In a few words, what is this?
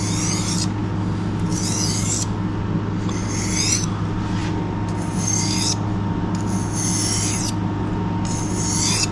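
knife sharpening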